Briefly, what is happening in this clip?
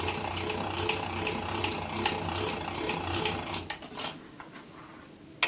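Milling machine spindle running steadily with an end mill in a cast-iron flywheel.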